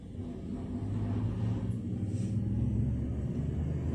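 GAZelle Next minibus's Evotech 2.7-litre four-cylinder engine running, with road noise, heard from inside the passenger cabin. The low drone gets louder about a second in as the minibus drives on.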